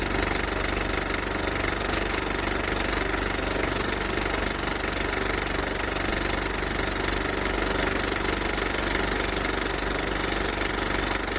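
A truck's diesel engine running steadily, an even noise that does not change.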